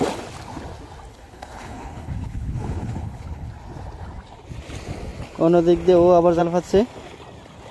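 Wind rumbling on the microphone over water, with splashing from a boy moving fast through a pond, after a loud burst at the very start. About five and a half seconds in, a person's voice gives a long wavering call lasting about a second.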